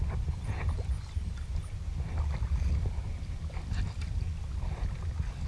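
Paddling a Prijon Seayak 500 LV sea kayak: water splashing and sloshing around the paddle and hull in short irregular dashes, over a steady low rumble.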